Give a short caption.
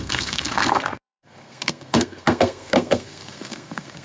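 Hands squishing and kneading glossy blue slime in a bowl, a dense, continuous stream of squelching clicks and pops.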